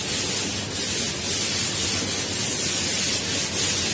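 Chalkboard duster rubbing chalk off a chalkboard, a steady scrubbing sound that comes and goes slightly with the strokes.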